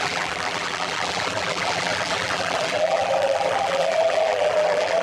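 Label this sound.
model train whistle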